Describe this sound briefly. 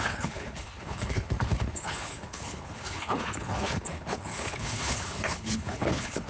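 Camouflage fabric seat cover being pulled, stretched and tucked over a truck seat: irregular rustling and handling with scattered knocks and thumps, and a few short murmured vocal sounds.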